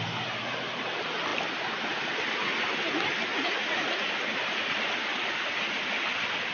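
Steady rushing of water from a rocky stream running over stones, with a waterfall upstream. There is one brief click near the end.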